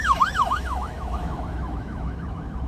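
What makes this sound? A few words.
police siren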